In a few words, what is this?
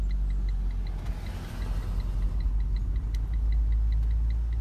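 car interior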